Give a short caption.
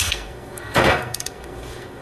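Hand tools clicking and knocking on metal: about half a dozen separate sharp clicks.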